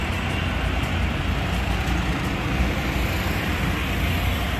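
City road traffic noise: cars and auto-rickshaws passing, a steady rumble with a hiss over it.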